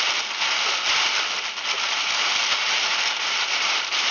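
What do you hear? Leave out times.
Wind-driven rain pelting a vehicle's windshield and roof, heard from inside the cab: a steady hiss with dense crackling ticks, swelling and easing a little with the gusts.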